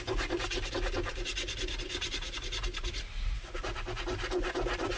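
A coin scratching the coating off a lottery scratch card: rapid short rasping strokes, easing off briefly just past halfway, then resuming.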